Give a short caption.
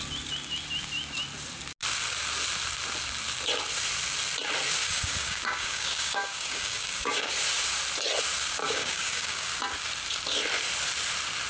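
Metal spatula scraping and clicking against a thin metal wok over hot oil, the wok ringing with each strike.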